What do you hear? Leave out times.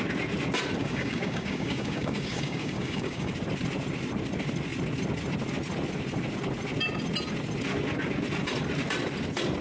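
Forging press machinery running with a steady loud drone.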